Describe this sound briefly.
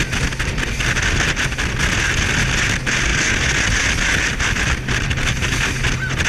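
A RIB boat's engine running steadily at cruising speed, with wind buffeting the microphone and water rushing along the hull.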